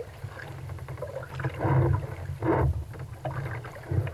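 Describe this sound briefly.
Water rushing and slapping against a kayak's hull as it is paddled downwind through choppy sea, in irregular surges and splashes over a steady low rumble.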